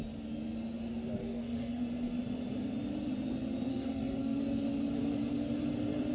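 Helicopter engine and rotor running up on the ground: a steady whine that slowly rises in pitch and grows louder as the rotor comes up to speed.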